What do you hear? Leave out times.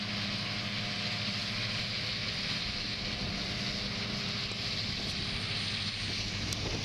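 New Holland TM165 tractor's six-cylinder diesel working steadily under load while pulling a running mower.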